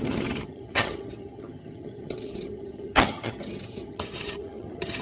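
Stick (arc) welder crackling in several short bursts as tack welds are laid on galvanized steel box tubing, with two sharp metal knocks in between, about a second and three seconds in.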